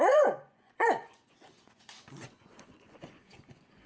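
Beagle giving two high yelping barks, the first rising and falling in pitch, the second shorter about a second in: jealous barking for attention while another dog is being petted.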